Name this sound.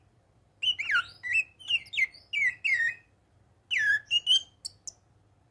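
parakeet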